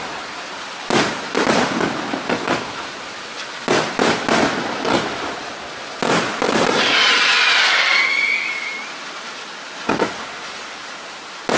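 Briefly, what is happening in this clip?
Fireworks display: aerial shells bursting in a rapid run of sharp bangs, often several in quick succession.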